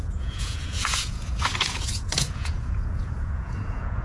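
A few short, light crackles and ticks of a small paper seed packet being handled and tapped as lettuce seeds are shaken out into a palm, over a steady low background rumble.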